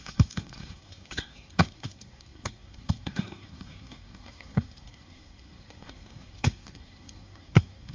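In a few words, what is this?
knocking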